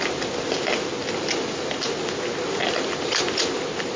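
Siamese kitten mouthing and nuzzling at a schnauzer's neck fur: faint, irregular small clicks and smacks, one or two a second, the loudest a little past three seconds in.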